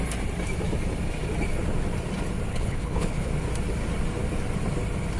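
Cargo truck driving slowly on a rough dirt road, heard from the cab with the side window down: a steady, loud rumble of engine, tyres and wind.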